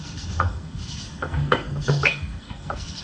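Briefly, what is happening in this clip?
Irregular small clicks and scrapes of hand tools on metal as an engine mount bolt is worked at.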